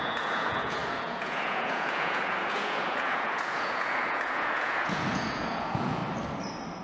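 Indoor volleyball in an echoing sports hall: a referee's whistle held for a moment, ending about half a second in, then a steady din of the hall, with sharp ball hits near the end.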